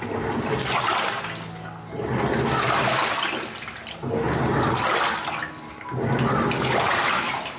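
Singer fully automatic top-loading washing machine agitating a load of clothes in water during its wash cycle: swishing, churning water that swells and drops back in surges about every two seconds.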